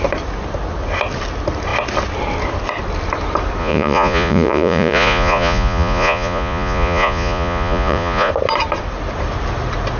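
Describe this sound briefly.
Chef's knife chopping peeled tromboncino squash into small chunks on a wooden chopping board: irregular sharp knocks of the blade hitting the board.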